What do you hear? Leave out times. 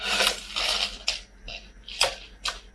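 A Samyang Buldak hot chicken ramen big-bowl cup being handled and turned over, its paper cup and lid crinkling in a string of short rustles with a few sharp taps.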